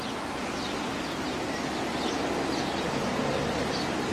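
Steady low rumbling background noise, slowly growing louder, with faint short high ticks scattered through it.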